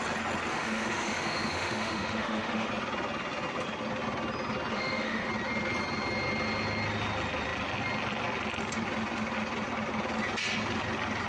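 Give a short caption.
Forklift engine running steadily.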